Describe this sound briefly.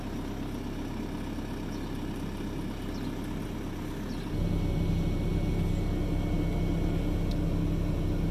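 Diesel engine of a Caterpillar 305D CR mini excavator running steadily at idle, heard from inside the cab, with a steady hum.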